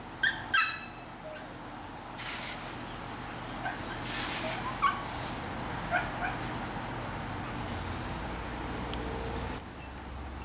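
Small Lhasa apso dogs at play giving scattered short, high yips, a pair about half a second in and several smaller ones a few seconds later.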